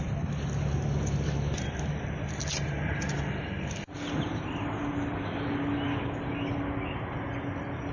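Outdoor background noise with a steady low hum and faint bird chirps. During the first four seconds, light crisp clicks come from dry onion skin being peeled off with a knife. The hum changes pitch abruptly about four seconds in and again near the end.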